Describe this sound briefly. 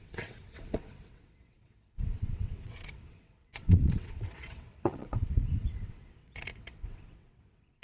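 Scissors snipping the fins off a snakehead fish in a metal basin: several short sharp snips, with dull knocks and handling noises as the fish is turned over in the basin.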